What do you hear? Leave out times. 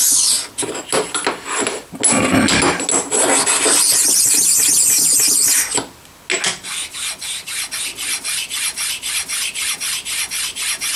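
A small precision ground stone rubbed over the cast-iron sliding surfaces of an Atlas 10F lathe's tailstock base, stoning down rough spots so the stiff tailstock will slide freely.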